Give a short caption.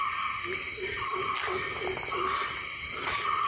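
A steady insect chorus of several overlapping high-pitched drones, with a few sharp clicks.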